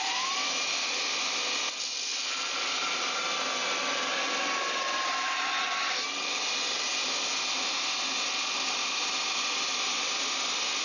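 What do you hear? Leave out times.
A 6-inch bench grinder with a belt linisher attachment spins up.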